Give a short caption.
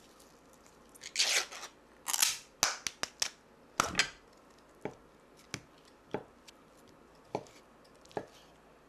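Kitchen food-prep sounds: scattered taps and clatters of a knife, wooden cutting board and dishes as sliced sausage, ham and Spam are handled and put into a pot, with some dripping liquid.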